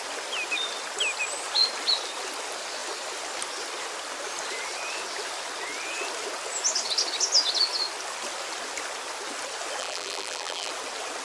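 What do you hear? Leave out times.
Steady background hiss with scattered short, high chirps.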